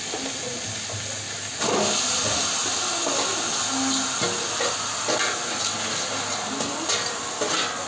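Frying sizzle in a hot iron kadai, swelling suddenly about one and a half seconds in as boiled noodles are tipped in from a steel colander onto the fried masala. Several light metal clinks follow as the colander is shaken and tapped over the pan.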